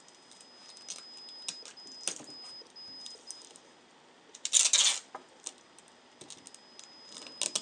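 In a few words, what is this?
sticky tape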